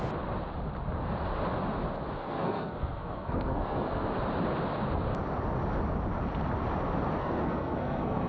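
Wind buffeting the microphone over the steady rush of water and spray along the hull of a Mini 6.50 racing sailboat moving fast through rough seas.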